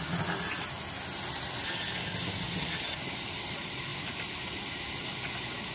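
Old black diesel engine running steadily, driving a wood-cutting band saw through a long flat belt, heard as a steady machine drone under a strong hiss.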